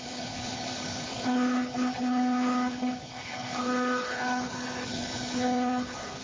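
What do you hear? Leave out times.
CNC wood-carving machine running.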